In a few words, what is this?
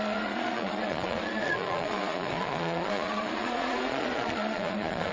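car engine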